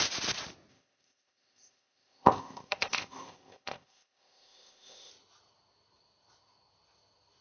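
Handling noise from a phone held close to its microphone. A brief rustling burst comes first, then a quick cluster of knocks and clicks as the phone is moved and set down.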